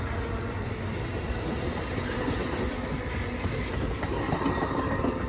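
Amtrak Northeast Regional passenger cars rolling past close by, a steady rumble of steel wheels on rail with clicking over the rail joints, strongest about three and a half to four and a half seconds in.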